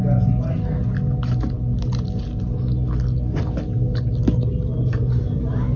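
A person biting into and chewing a sausage and egg biscuit sandwich close to the microphone, with many small wet mouth clicks, over a steady low hum.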